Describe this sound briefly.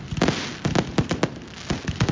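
Aerial fireworks going off in a dense, continuous barrage.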